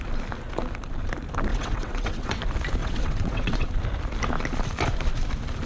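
Mountain bike rolling along a forest trail: the tyres crunch over small stones and dry leaves in a dense run of irregular clicks and crackles, over a steady low rumble.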